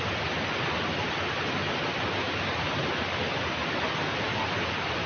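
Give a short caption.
Water pouring steadily over a low weir into a river pool: an even, unbroken rushing.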